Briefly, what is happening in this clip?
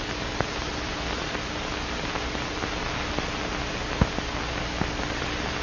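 Steady hiss of an old film soundtrack with a faint steady hum under it and scattered faint clicks and pops; no sound from the work on screen is heard.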